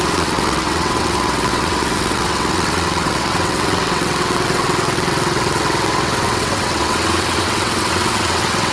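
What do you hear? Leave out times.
A 2013 BMW R1200GS Adventure's boxer-twin engine starts and catches at once.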